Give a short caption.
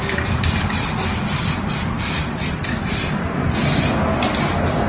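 Aerosol spray can of black paint hissing.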